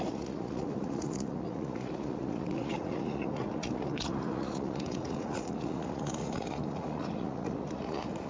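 Close-up crunching and chewing of crispy fried chicken, with many short crackling bites over a steady low background rumble.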